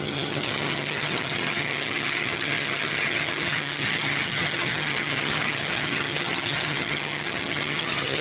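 HO-scale model train running past on the layout, a steady rolling hum of its motor and wheels on the track, over the murmur of a crowded exhibition hall.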